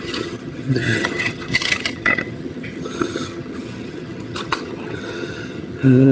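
Table knife spreading butter on toaster waffles and scooping it from a plastic tub: soft scrapes with a few sharp clicks of the knife against the waffles and plate. A voice comes in near the end.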